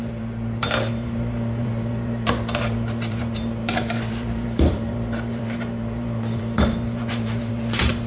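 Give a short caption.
A metal spatula scrapes and clicks against a nonstick pan as flatbreads are turned and pressed.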